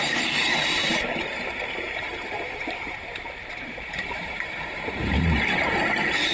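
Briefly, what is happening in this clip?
Scuba diver breathing through a regulator.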